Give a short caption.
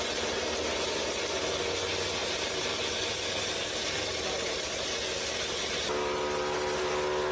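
Small motor of a miniature home-made flour mill running steadily, belt-driving the grinder as it mills wheat into flour. It makes an even mechanical whirr with a steady whine, and the whine grows stronger.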